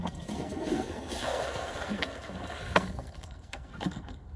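Shallow muddy water sloshing and splashing as it is worked by hand, with a single sharp knock about three seconds in.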